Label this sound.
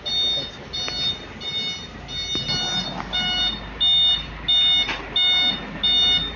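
reversing alarm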